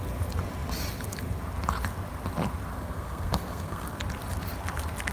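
A Pekingese gnawing and chewing a stick-shaped chew treat: faint, irregular clicks and crunches of teeth biting on the treat.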